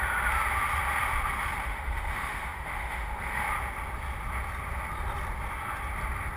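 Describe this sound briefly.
Wind buffeting a helmet-mounted camera's microphone.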